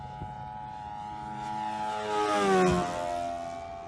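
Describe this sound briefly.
Sportster 60 radio-controlled model airplane in flight, its engine buzzing steadily overhead.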